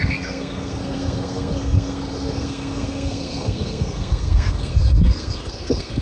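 Outdoor ambience with many small birds chirping over and over, high and thin, under a low uneven rumble. A steady low hum drops in pitch and fades out about three and a half seconds in.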